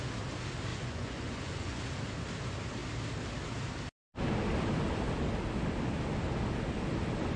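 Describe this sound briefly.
Rushing water of a mountain stream and waterfall pouring over rocks, a steady even rush.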